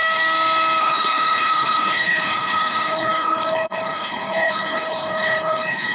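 Power Up 450 Zoom 2200kv brushless outrunner motor spinning an APC 6x4 propeller on a foam RC jet at steady throttle in flight: a high, even whine that grows gradually fainter as the plane flies away.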